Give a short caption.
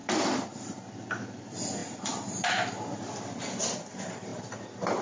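Sharp knocks and clinks of espresso-bar work: steel milk jugs and glasses set down and handled on a steel bench at an espresso machine.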